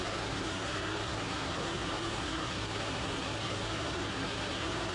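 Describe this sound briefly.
Steady drone of a ship's engine-room machinery: an even rushing noise over a constant low hum that does not change.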